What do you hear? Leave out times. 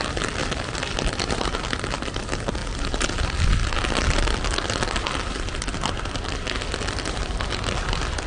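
Steady rain falling, with many separate drops ticking close by and a low rumble underneath.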